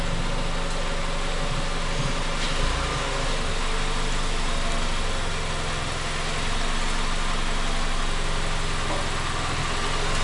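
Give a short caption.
Mazda CX-5 engine running as the SUV is driven up onto metal portable ramps. There is a steady low engine hum.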